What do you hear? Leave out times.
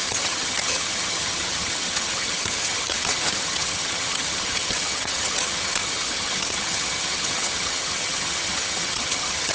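Steady static hiss broken by scattered sharp clicks.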